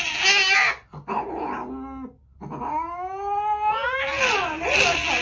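Tabby cat yowling and hissing in distress as it is held and its leg is handled: harsh hisses near the start and end, with long drawn-out wails between them, one of them rising.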